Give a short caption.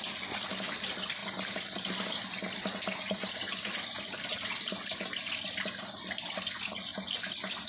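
Steady rain falling on a paved yard: a dense, even patter and hiss of drops splashing on wet concrete.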